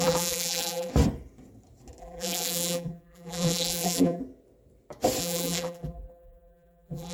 Sound effects > Other mechanisms, engines, machines
COMAv-Samsung Galaxy Smartphone, CU Seerite 6X6 Opaque Projector, Focus, Slide In, Out Nicholas Judy TDC
A Seerite 6X6 Opaque projector sliding focus in and out.
slide, out, seerite-6x6-opaque, foley